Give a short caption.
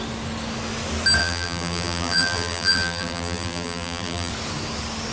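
1/12-scale GT12 electric RC cars racing, their motors whining up and down as they pass. Short beeps come in quick groups throughout, typical of a lap-counting system as cars cross the timing line, over a steady low hum with a few sharp knocks.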